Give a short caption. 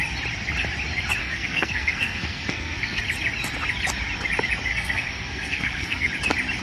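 A dense, steady chorus of insects chirping outdoors, over a low steady rumble.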